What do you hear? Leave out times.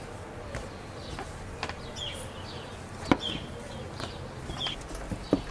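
Wooden rolling pin rolling dough on a wooden board, with a few sharp wooden knocks as the pin meets the board. Short high bird chirps come now and then in the background.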